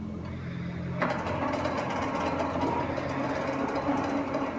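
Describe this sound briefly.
Asus Zenbo robot's small drive motors whirring as it turns and rolls across a tiled floor.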